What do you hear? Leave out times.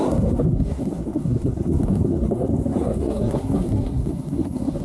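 Wind buffeting the camera's microphone on a fast ski-bike descent.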